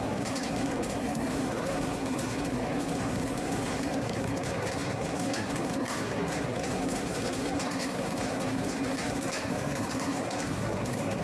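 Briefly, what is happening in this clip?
A motor running steadily, an even hum with a few held tones that does not change for the whole stretch.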